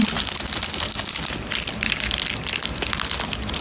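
Plastic ice-cream-bar wrapper crinkling in the hands, a quick run of small crackles that thins out after about two seconds.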